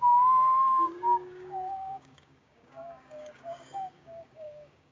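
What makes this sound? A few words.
whistling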